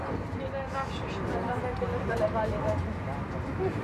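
Steady rumble of a passenger train running at about 150 km/h, heard from inside the carriage, with voices talking faintly over it.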